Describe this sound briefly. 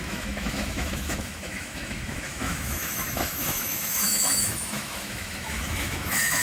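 Freight train of covered hoppers and tank cars rolling past, wheels rumbling and clicking on the rails, with brief high-pitched wheel squeals coming and going several times.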